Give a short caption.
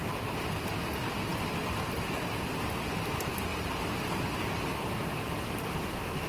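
Steady rain falling on paving stones and a lawn: an even, unbroken hiss with faint scattered drop ticks.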